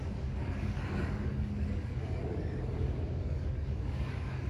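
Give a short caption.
Freight trains passing at close range: BNSF intermodal flatcars carrying trailers, with a coal train on the far track, making a steady low rumble of steel wheels on rail. A few brief swells of higher hissing wheel noise come and go.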